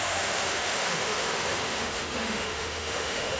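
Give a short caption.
Customized 1950s Ford cab-over truck doing a burnout as it pulls away.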